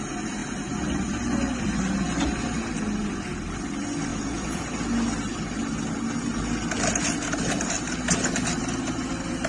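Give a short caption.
Claas Scorpion telehandler's diesel engine running steadily, its pitch shifting up and down now and then.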